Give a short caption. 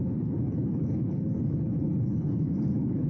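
Steady cabin noise of a Boeing 737 jet airliner in the climb after takeoff: a loud, even rumble of the engines and rushing air with a faint steady hum, unchanging throughout.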